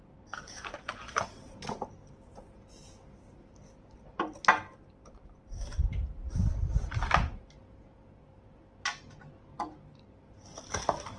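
Handling noise from a product being unpacked: scattered clicks, taps and rustles of a cardboard box and plastic packaging, and items set down on a glass tabletop. There is a longer low rumbling stretch of handling about five and a half to seven and a half seconds in.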